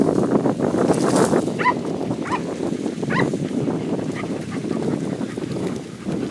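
Podenco Andaluz hounds giving a handful of short, high, rising yelps while hunting rabbits, over constant rustling of bodies pushing through dense reeds.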